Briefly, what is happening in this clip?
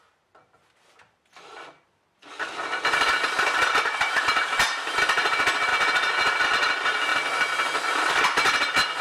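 Cordless drill running, cutting into the cast-aluminium intake manifold to enlarge the oil fill tube hole to an interference fit: a steady motor whine under rapid clicking.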